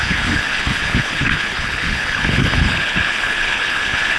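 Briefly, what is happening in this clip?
Shallow river rapids rushing steadily over rock ledges.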